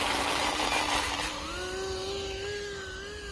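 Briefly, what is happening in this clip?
Twin electric motors and propellers of an E-flite V-22 Osprey RC model at takeoff throttle, nacelles tilted forward for a rolling takeoff.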